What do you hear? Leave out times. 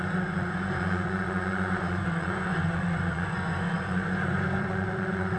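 DJI Phantom quadcopter's electric motors and propellers humming steadily in flight, heard from the GoPro mounted on it in its waterproof housing; the pitch drifts slightly up and down as the throttle changes.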